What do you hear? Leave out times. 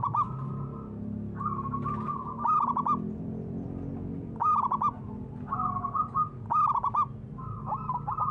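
Zebra doves (perkutut) calling over and over.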